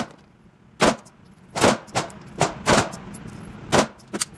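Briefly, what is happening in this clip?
A string of handgun shots at an indoor range.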